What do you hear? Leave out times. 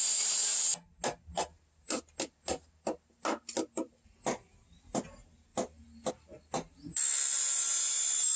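An electric hand planer, mounted upside down as a small jointer, runs steadily for most of the time as boards are pushed edge-first over it, its motor pitch dipping and rising under the load.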